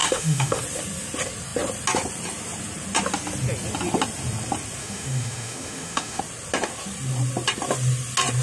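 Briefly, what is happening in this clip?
Metal ladle stirring a herb paste frying in oil in a metal pot, scraping and clinking irregularly against the pot, over a steady sizzle.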